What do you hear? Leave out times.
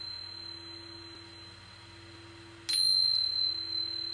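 Brass singing bowl ringing with a steady low hum.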